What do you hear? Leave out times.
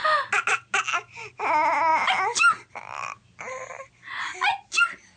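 Seven-month-old baby babbling and laughing in short bursts, several of them high squeals.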